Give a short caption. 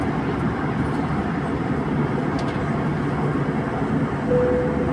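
Steady drone of an airliner's turbofan engines and airflow heard inside the passenger cabin in flight.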